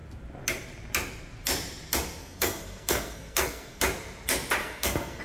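A run of sharp knocks, about two a second, evenly spaced and starting about half a second in.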